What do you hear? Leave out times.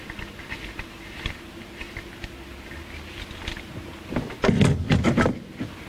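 Scattered clicks and metal clinks from a spa heater assembly and its wiring being handled and fitted.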